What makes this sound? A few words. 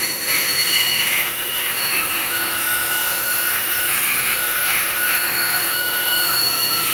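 power saw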